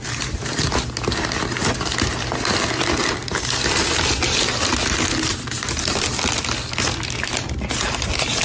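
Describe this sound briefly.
Crumpled brown kraft packing paper rustling and crinkling in quick, irregular crackles as hands dig through a cardboard shipping box.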